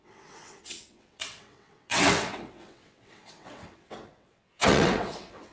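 Plastic packing straps being cut off a cardboard washing-machine carton: a few light clicks, then two sharp snaps, each dying away within a second, about one and a half and four and a half seconds in, the second the loudest.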